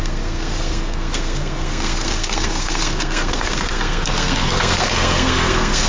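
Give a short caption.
Car engine idling with a steady hum.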